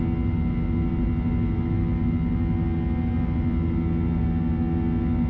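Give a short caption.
Steady drone of a Boeing 737-800's jet engines and airflow heard inside the passenger cabin: a constant deep rumble with several steady hums on top.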